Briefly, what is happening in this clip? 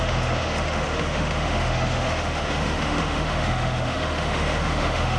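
Fiat 1000 Super DT tractor's six-cylinder diesel engine idling steadily, with an even, rapid diesel clatter.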